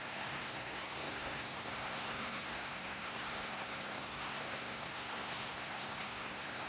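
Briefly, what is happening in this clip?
Dense, steady chorus of summer cicadas.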